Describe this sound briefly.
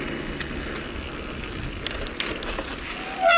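Mountain bike riding through snow: a steady rush of tyre and wind noise with a few sharp clicks.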